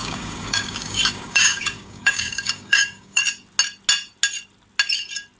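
A spoon knocking and scraping against a ceramic plate to push chopped grilled green peppers into a clay tagine: about a dozen short ringing clinks, two to three a second. Faint frying sizzle from the tagine under the first few clinks, stopping about halfway.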